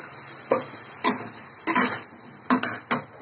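A cooking utensil knocking against a metal kadhai of pumpkin pieces: about five short, sharp knocks.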